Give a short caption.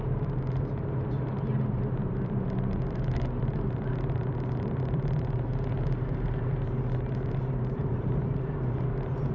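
Car driving at motorway speed, heard from inside the cabin: a steady low engine hum over constant tyre and road rumble, with no change in pace.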